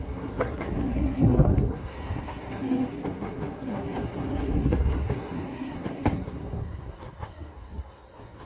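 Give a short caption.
Hakone Tozan Railway electric train passing close by, wheels clacking over the rail joints with a low steady hum.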